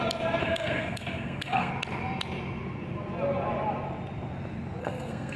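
Rhythmic hand clapping, about two claps a second, that stops about two seconds in, with faint voices behind it.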